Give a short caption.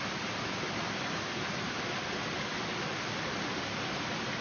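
Rushing stream water, a steady even splashing rush with no breaks.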